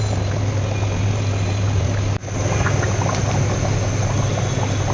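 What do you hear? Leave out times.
A large pot of beef trotter curry boiling hard, the liquid bubbling steadily over a constant low hum.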